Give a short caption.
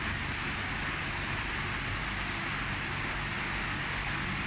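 Water rushing and splashing steadily into a koi pond, with a low steady hum beneath it.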